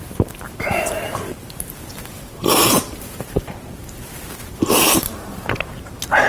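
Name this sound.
slurping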